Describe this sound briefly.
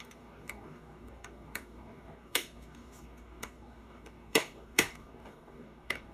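About eight sharp taps and clicks at irregular intervals as hands and a small tool handle a bench grinder's metal motor housing, over a faint steady low hum.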